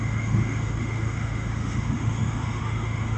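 Steady low hum of an idling engine, with a steady higher-pitched drone above it.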